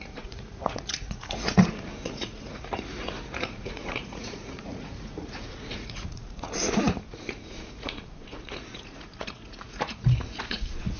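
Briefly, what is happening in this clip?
Close-miked chewing of puri, a deep-fried bread, with mutton curry: an irregular run of short wet mouth clicks, with a few louder bites scattered through.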